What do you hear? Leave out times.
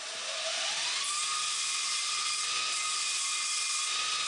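Abrasive chop saw cutting through steel tube.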